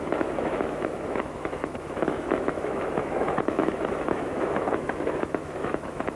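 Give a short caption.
Ground-level fireworks fountain shooting up sparks, with a dense, steady crackle of rapid small pops.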